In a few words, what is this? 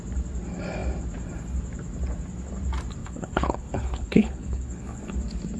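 audio plug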